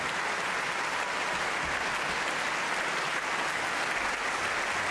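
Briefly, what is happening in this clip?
Steady applause from a large audience, joined by orchestra players clapping.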